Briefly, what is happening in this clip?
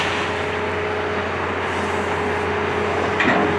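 Daewoo 175LCV tracked excavator's diesel engine running with a steady whine as its bucket pushes over a brick chimney.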